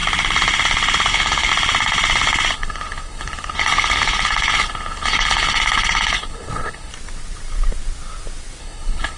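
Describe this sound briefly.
Electric gel blasters firing on full auto, a fast buzzing rattle from the motor-driven gearbox.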